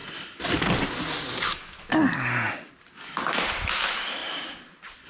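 Packing materials being handled while parts are taken out of the box: plastic wrap crinkling and foam and cardboard rubbing, in three bursts with a few light knocks.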